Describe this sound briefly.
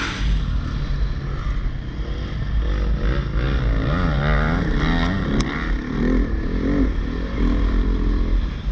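Dirt bike engine heard up close from the rider's helmet, its pitch rising and falling over and over as the throttle opens and closes and the gears change, over a steady low rumble.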